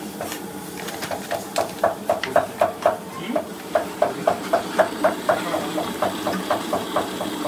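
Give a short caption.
Kitchen mixer grinder running steadily, grinding coconut paste for a fish curry.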